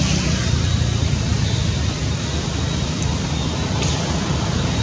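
Steady low outdoor rumble with a faint, steady high tone above it.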